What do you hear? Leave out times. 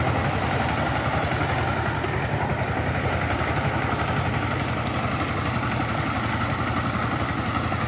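Single-cylinder diesel engine of a two-wheel power tiller running steadily under load, with a fast, even pulse, while the tiller's cage wheels work through a flooded paddy field.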